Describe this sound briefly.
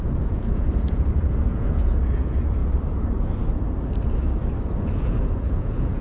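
Steady outdoor ambience at the shore: a continuous low rumble and wash of noise, with a few faint high chirps over it.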